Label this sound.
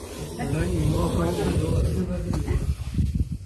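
cobra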